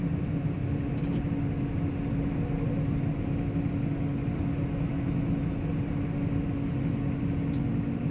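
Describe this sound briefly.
Loader tractor engine running steadily from inside the cab, with a constant droning hum, as the tractor drives forward pushing snow with its front bucket.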